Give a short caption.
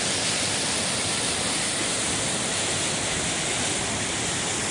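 River water rushing over rock slabs in shallow rapids at the lip of a waterfall.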